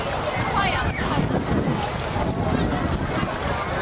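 Wind buffeting the microphone in a steady low rumble, with the faint voices of a crowd behind it.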